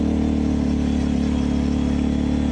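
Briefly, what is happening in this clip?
Kawasaki KFX 700 ATV's V-twin engine running steadily.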